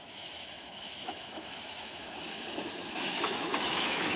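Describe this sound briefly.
NZR A class steam locomotive A428 working toward the listener with steady, rhythmic exhaust beats.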